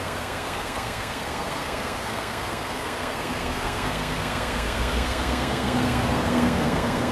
埔里鎮桃米里, Nantou County - The sound of water streams
The sound of water streams, Bird calls, Below the bridge
Zoom H2n MS+XY
Puli Township, Nantou County, Taiwan, 30 April 2015